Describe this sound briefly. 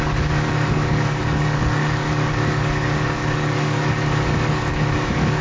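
Tritoon boat's outboard motor running at a steady cruising speed of about twenty miles per hour, an even engine drone that holds its pitch, over an uneven low rumble.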